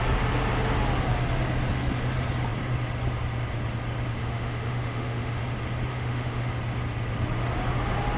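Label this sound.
A/C compressor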